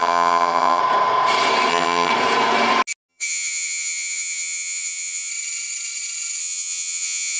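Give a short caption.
Horizontal metal-cutting bandsaw running and cutting through a piece of steel truck frame rail.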